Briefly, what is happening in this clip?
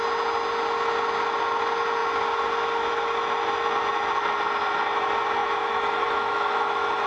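Trim router spindle on an MPCNC Primo CNC machine running steadily with a high whine while its 1/8-inch single-flute end mill cuts through plywood.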